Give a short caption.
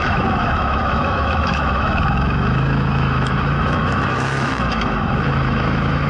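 Motorcycle engine running steadily while riding, its low note shifting now and then with the throttle, under constant wind and road noise.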